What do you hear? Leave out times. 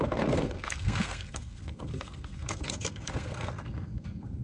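Water slapping and sloshing against a fishing kayak's hull, with scattered clicks and knocks of rod, reel and gear being handled while a hooked fish is brought alongside.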